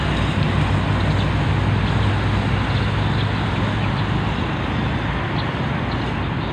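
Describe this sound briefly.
Steady road traffic noise with wind on the microphone.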